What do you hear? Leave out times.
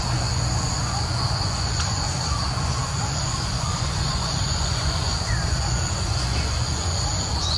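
Outdoor ambience of insects droning steadily in two high tones over a low rumble.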